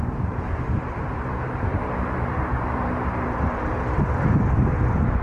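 Antonov An-22's four turboprop engines with contra-rotating propellers at take-off power as the aircraft lifts off and climbs. A steady drone with several held tones over a rushing noise.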